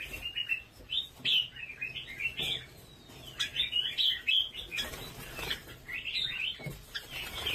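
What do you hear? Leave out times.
Red-whiskered bulbul singing.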